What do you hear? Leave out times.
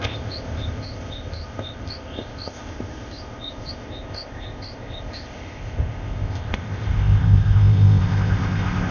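Road-traffic ambience.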